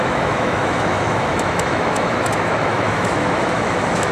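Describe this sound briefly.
Steady city background roar, heard as an even wash of noise.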